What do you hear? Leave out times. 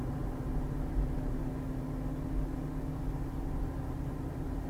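A car driving along a city street: steady engine drone over low road rumble, with a couple of brief low bumps.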